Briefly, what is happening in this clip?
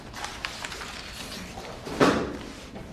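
A man sitting down on a chair: scuffs and rustles of the chair and his coat.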